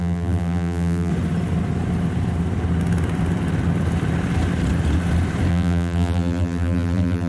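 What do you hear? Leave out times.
Small farm tractor engine running under heavy load as it hauls a cart stacked three layers high with rice sacks across a field.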